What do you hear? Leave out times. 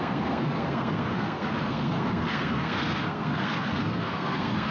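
Loud storm wind blowing hard and steadily at typhoon strength.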